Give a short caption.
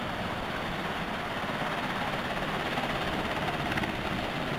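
Sea King helicopter running on the ground with its rotors turning, a steady dense din of twin turboshaft engines and rotor blades.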